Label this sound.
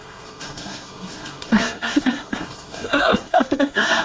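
puppy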